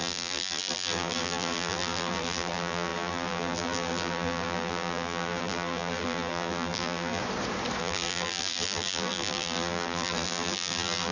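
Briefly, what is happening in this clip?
Knife slicing a cooked beet on a sheet of aluminium foil. There are about four short bursts of foil crinkling and a few light clicks of the blade, over a faint steady hum.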